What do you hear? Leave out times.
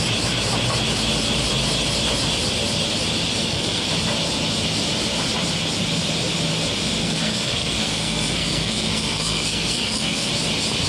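Insects chirring steadily: a high, fast-fluttering hiss over a faint low background hum.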